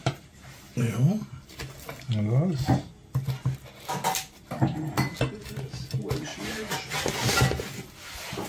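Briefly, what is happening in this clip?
Scissors snipping through a Neapolitan pizza's crust, with a series of sharp clicks as the blades close and knock against the plate beneath.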